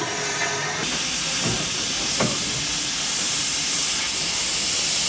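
A steady, even hiss with no clear pitch, with two faint knocks about two and nearly two and a half seconds in.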